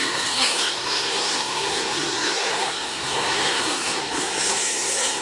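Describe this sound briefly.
Several 1/8-scale RC truggies' small nitro glow-fuel engines buzzing at high pitch, each rising and falling in pitch again and again as the cars accelerate and brake around the track.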